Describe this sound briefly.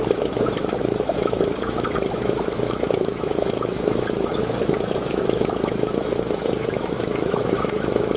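Steady splashing and gurgling of water running into and circulating in a seawater holding tank.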